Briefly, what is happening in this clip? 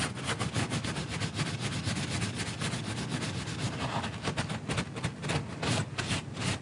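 A cloth pad rubbing shellac onto a wooden chisel handle in quick, repeated strokes.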